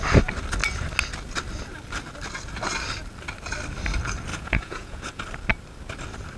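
Footsteps of trekkers in steel crampons crunching on glacier ice: soft, irregular crunches and clicks, with two sharp clicks close together about a second in.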